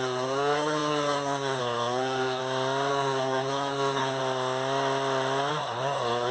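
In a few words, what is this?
chainsaw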